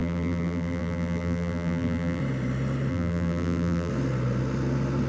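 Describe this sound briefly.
Diesel engine of a JCB backhoe loader running steadily and growing louder as the machine approaches.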